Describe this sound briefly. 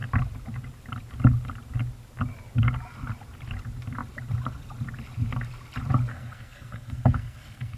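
Kayak being paddled: water splashing and dripping off the paddle blades.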